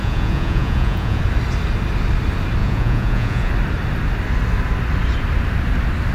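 Steady hum and rumble of distant city road traffic.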